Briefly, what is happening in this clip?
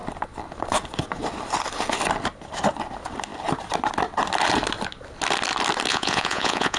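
Small cardboard blind box being torn open and its inner wrapper crinkled as a vinyl figure is unwrapped.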